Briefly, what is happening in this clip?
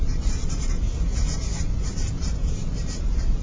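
Felt-tip marker writing on paper, a run of short scratching strokes as words are lettered, over a steady low hum.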